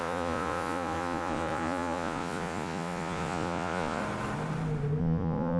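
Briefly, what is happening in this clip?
The E60 BMW M5's 5.0-litre V10 heard from inside the cabin through an Eisenmann Race exhaust, pulling steadily with its pitch rising slowly.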